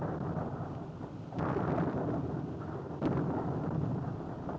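Loud, thunder-like rumbling noise that swells in surges. A new surge starts suddenly about one and a half seconds in and again just past three seconds, and each dies away.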